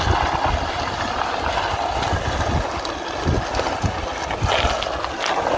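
Jeep Wrangler Unlimited Willys crawling slowly over a rocky dirt trail, its tyres crunching and knocking over gravel and loose stones, with a low rumble underneath.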